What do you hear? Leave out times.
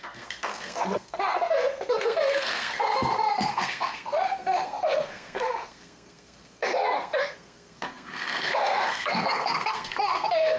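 A toddler laughing hard in repeated fits of belly laughter, with short pauses between them.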